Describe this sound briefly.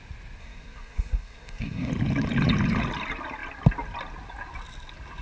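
Underwater sound on a closed-circuit rebreather dive.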